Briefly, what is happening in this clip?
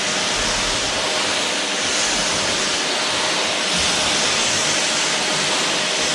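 Canister vacuum cleaner running.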